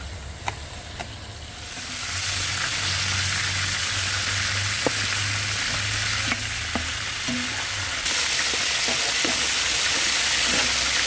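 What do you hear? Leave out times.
Chicken pieces searing in a large metal pot over a wood fire.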